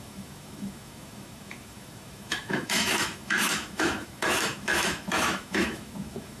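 A radish pushed back and forth across the blade of a small handheld mandoline slicer, a quick run of short slicing strokes about three a second, starting about two seconds in.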